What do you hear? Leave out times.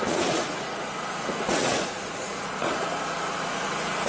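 Automatic consumer fireworks compound (Ardi Showbox Fascination) firing in sequence.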